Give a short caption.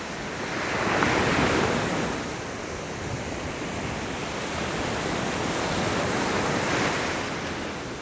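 Small waves breaking and washing up on a sandy beach.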